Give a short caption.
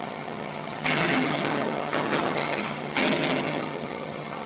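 CNC hydraulic forging hammer striking a hot scissor blank in its die.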